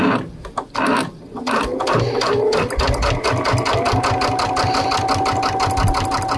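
Brother sewing machine stitching a quilt binding down: it picks up speed about one and a half seconds in and settles into a rapid, even run of needle strokes over a motor whine that rises and then holds steady.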